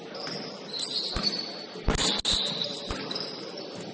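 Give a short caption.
Basketball game on a gym court.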